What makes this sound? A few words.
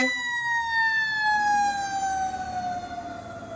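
fire engine siren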